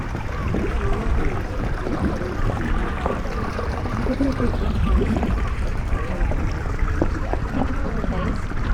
hase-dera, path, kamakura, japan - full moon rises above kamakura sea